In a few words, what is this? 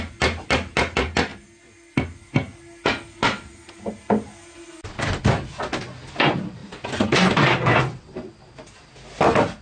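hammer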